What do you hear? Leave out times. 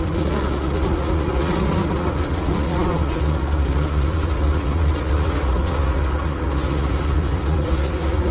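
Honeybee winter cluster humming inside a hive, recorded at the hole in the inner cover: a steady low hum with a few held tones, the sound of a living colony clustered for warmth in freezing weather.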